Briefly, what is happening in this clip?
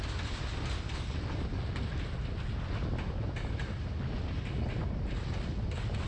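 Steady rush of wind buffeting the microphone of a camera riding on a moving car, over a low rumble of travel.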